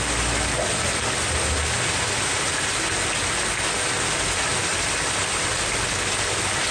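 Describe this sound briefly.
Bamboo shoots and chicken simmering in broth in a frying pan, a steady fine bubbling and crackling.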